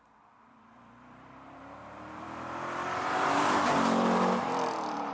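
2002 Chevrolet Corvette C5 Z06's 5.7-litre LS6 V8 with titanium exhaust, driving past. It grows louder, passes about four seconds in, then drops in pitch and fades as it moves away.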